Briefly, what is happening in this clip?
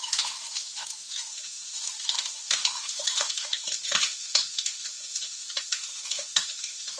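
Oil sizzling in a wok around frying scrambled egg, mushrooms and dried shrimp: a steady hiss with scattered sharp crackles and pops.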